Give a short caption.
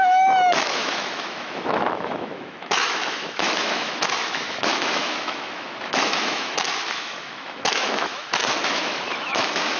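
Aerial fireworks bursting overhead in quick succession.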